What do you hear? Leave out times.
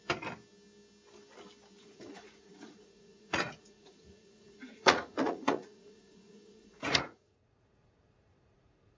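Objects being handled inside an open refrigerator.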